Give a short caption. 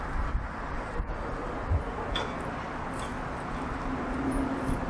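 Steady outdoor background noise, an even rumble and hiss, with a few faint short knocks.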